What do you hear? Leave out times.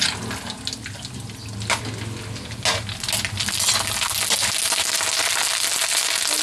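Sun-dried penne macaroni deep-frying in hot oil in a wok.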